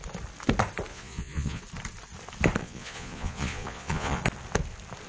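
A run of irregular knocks and thuds, about two a second and uneven in loudness, over a low rumbling noise.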